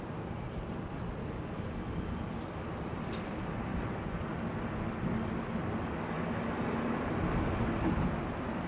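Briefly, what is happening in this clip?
Road traffic noise at a tunnel exit: a steady rumble and engine hum of vehicles coming out of the tunnel.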